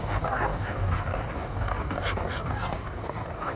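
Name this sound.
van engine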